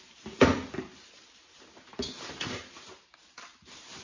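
A sharp thump of an object being put down, about half a second in. Fainter knocks and rustling of items being handled follow.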